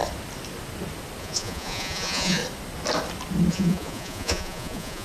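Kitchen knife cutting codling fillets into chunks on a wooden chopping board: a few sharp knocks of the blade meeting the board, about a second and a half apart.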